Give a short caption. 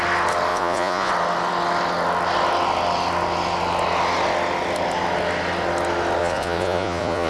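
AT-10 airship's engines and propellers running steadily in flight.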